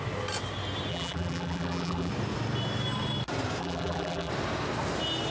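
Street traffic: a steady low rumble of passing vehicle engines, with a couple of brief high tones near the middle and near the end.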